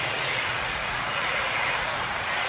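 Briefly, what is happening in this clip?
Twin turboprop engines of an ATR 72 running at taxi power.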